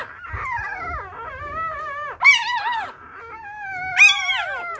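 Newborn Labrador puppy crying: a run of high cries one after another, each rising then falling in pitch, the loudest about two and a half and four seconds in.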